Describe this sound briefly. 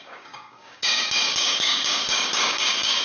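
Hand hammer striking a 16-gauge cold-rolled steel fender panel over a shot bag, roughing in the fender shape.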